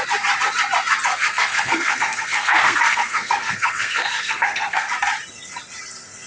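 A tomato being grated by hand on a plastic grater: quick, rhythmic rasping strokes that grow quieter about five seconds in.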